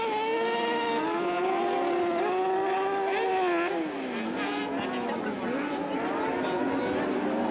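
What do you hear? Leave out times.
Motorcycle-engined carcross buggies racing, their engines revving high, the pitch climbing and dropping again and again through the gears and the corners.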